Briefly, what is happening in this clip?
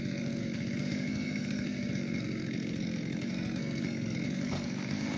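Stihl MS 441 C-M Magnum two-stroke chainsaw bucking firewood logs. The saw runs in the cut.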